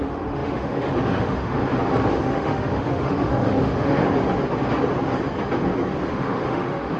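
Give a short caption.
Running noise heard inside the cabin of a JR E231 series commuter train.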